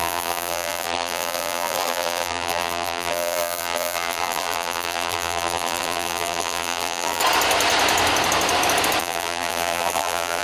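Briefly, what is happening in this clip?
Heavy railway track-maintenance machinery working.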